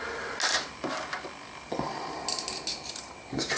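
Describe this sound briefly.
Small screws and a screwdriver clicking and ticking against a circuit board and metal heatsink as screws are tried in tapped holes.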